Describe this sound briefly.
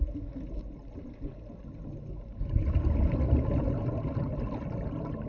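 A scuba diver breathing through a regulator underwater.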